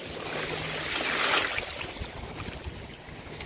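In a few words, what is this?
ocean waves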